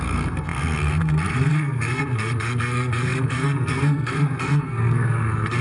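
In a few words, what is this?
motorcycle engine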